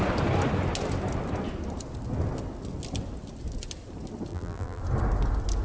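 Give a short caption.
Thunderstorm.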